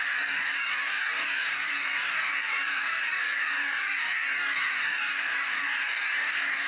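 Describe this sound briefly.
Homemade electric ducted fan, a 12-turn brushed RC-car motor from a Traxxas Bandit spinning computer-fan blades in a tube, running steadily with a loud rushing hiss over a steady hum.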